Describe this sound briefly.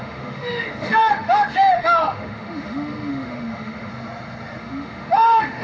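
A man's Albanian funeral lament (vajtim).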